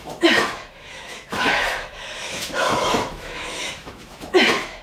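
A woman breathing hard from exertion during burpees, with four forceful exhalations at a steady pace of roughly one every second and a bit. Two of them carry a short voiced grunt.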